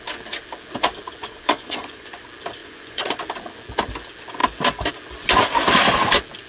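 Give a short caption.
Scattered clicks and clatters of metal shielding and plastic casing parts of an Xbox 360 console being handled and taken apart by hand.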